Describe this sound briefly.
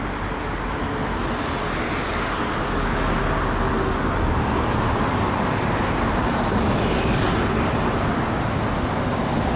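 Road traffic: cars passing one after another, the tyre and engine noise swelling and fading several times.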